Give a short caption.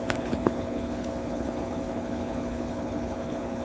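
Steady electrical or fan hum made of several steady tones.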